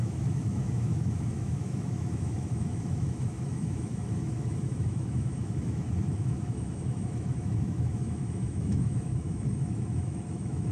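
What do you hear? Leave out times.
Mercedes Actros 1853 truck cruising on the motorway with an empty semi-trailer: a steady, low engine and road drone that holds even throughout.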